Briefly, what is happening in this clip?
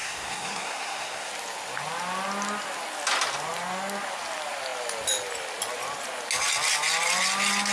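Spicy tomato sauce frying in a pan over a charcoal grill, with a soft sizzle that grows to a denser crackle as it is stirred.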